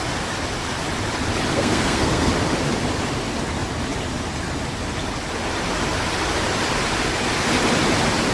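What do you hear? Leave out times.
Ocean waves washing ashore.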